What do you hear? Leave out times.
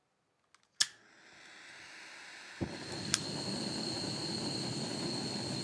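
Firebox canister gas burner with titanium flame diffuser being lit.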